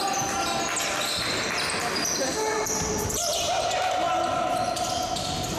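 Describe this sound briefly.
Basketball game in a large gym: a basketball bouncing on the court, short high sneaker squeaks, and players calling out, all echoing in the hall.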